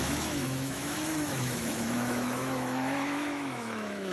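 Ford Raptor pickup truck's engine revving up and held at high revs under load, over a steady rush of tyres churning mud and water spray. Near the end the engine note drops and the sound cuts off abruptly.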